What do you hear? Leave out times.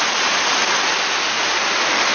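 Heavy tropical downpour hissing steadily on the road, with city buses driving past through standing water, their engines and tyre spray under the rain.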